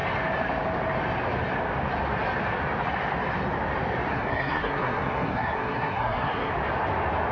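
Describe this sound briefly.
Indian Railways passenger trains running at speed, heard from an open coach door.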